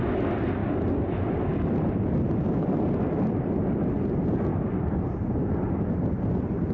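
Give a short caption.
Boeing 747-400 jet engines passing overhead on approach.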